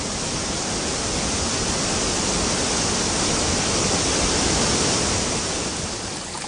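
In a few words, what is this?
stream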